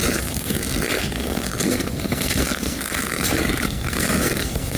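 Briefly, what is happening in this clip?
Footsteps crunching in snow at a steady walking pace, one crunch after another with no break.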